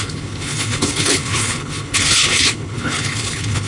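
Plastic packaging rustling and crinkling in short bursts as it is handled, with one sharp click about a second in.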